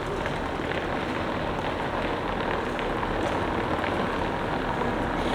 Berlin: Vermessungspunkt Friedel- / Pflügerstraße - Klangvermessung Kreuzkölln ::: 06.10.2012 ::: 03:29
Berlin, Germany, 6 October 2012, 03:29